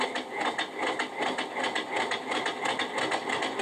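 Recorded Class 37 diesel cold start played by a DCC sound decoder through the model locomotive's small speaker. The English Electric engine turns over and fires with uneven beats at about five a second.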